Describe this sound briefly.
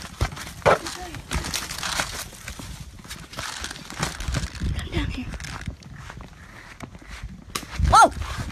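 Scattered clicks and rustling from a foam-dart blaster being handled and carried on the move.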